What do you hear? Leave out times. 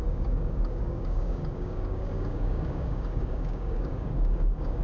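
In-cabin sound of a 2012 Volkswagen up! with its 1.0-litre three-cylinder engine, driving under way: a steady low engine and road rumble.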